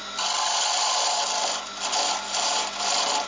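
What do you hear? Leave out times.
Wood lathe spinning a pine blank while a turning tool cuts into it: a loud, hissing, scraping cut that stops and starts many times as the tool is lifted and presented again. A steady low hum runs underneath.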